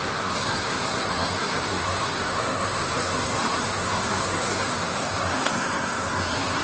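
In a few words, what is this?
air hiss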